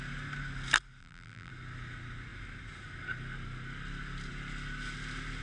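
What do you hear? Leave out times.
An engine running steadily with a low drone.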